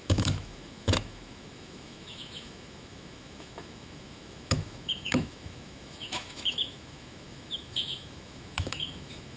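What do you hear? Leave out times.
Baby chicks (Barred Rock and Ameraucana) peeping in short high clusters, broken by a dozen or so sharp taps as chicks peck at the camera. The taps are the loudest sounds and come at uneven moments.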